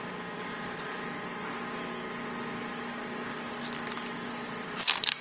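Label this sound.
plastic film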